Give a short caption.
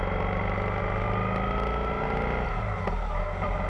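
Motorcycle engine running under way.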